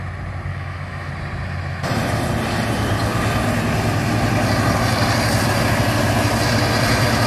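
Diesel engine of a Caterpillar wheel-tractor scraper running steadily; the engine sound steps up suddenly about two seconds in, becoming louder and closer.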